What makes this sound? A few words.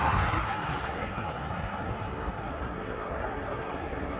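outdoor ambience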